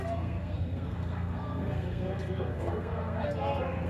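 Indistinct voices talking throughout, over a steady low hum.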